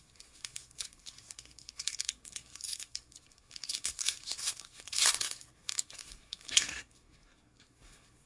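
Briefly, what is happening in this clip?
A Donruss Optic baseball card box and its foil card packs being torn open by hand: scattered tearing and crinkling of the wrapper.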